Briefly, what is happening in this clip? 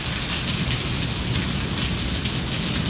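Rain falling steadily in a thunderstorm, with low rumbles of thunder swelling up a few times.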